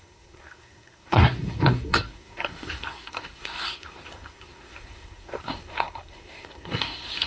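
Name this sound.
cooler handling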